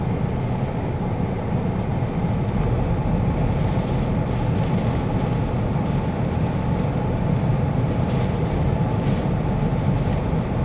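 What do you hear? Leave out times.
Steady rumble of a car driving on a rain-soaked road, heard from inside the cabin: engine and tyre noise on wet pavement.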